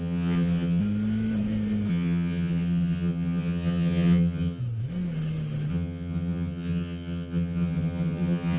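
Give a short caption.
Ford RS200 Evo rally car's turbocharged four-cylinder engine driven hard, heard from inside the cabin. The engine note rises and falls with throttle and gear changes.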